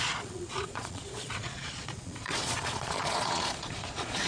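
Soft rustling and scraping of printed photo cards being handled and slid across a tabletop, louder in the last second or so.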